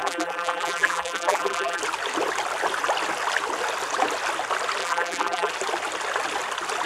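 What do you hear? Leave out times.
Small stream flowing under an edge of shelf ice: a steady, faint rush of running water with scattered small ticks.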